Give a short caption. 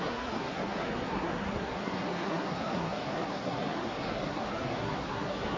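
Waterfall pouring into a rock plunge pool.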